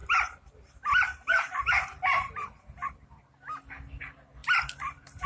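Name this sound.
dog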